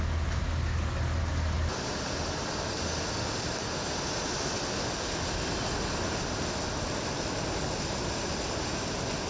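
A deep, steady drone of a large motor yacht's engines, which cuts off about one and a half seconds in. It gives way to a quieter, even rushing of a motor cruiser running along the river with its wake.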